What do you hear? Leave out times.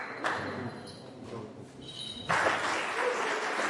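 Audience applauding in a hall.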